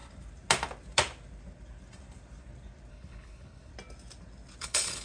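Tin snips cutting thin circuit-board strips into short pieces. Each cut is a sharp snap: three in the first second and a half, then two more near the end, with the cut pieces dropping into a plastic beaker.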